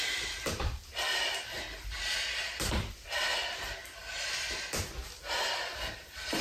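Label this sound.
footsteps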